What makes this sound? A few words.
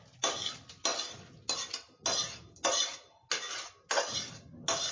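utensil scraping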